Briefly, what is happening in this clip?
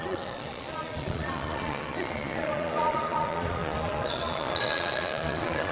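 Busy gym sound in a large echoing hall: players and coaches talking in the timeout huddles, with basketballs bouncing on the hardwood floor.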